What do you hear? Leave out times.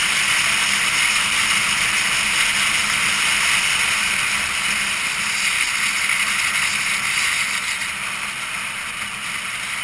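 Wind rushing over an onboard camera's microphone, with a vehicle engine running steadily underneath.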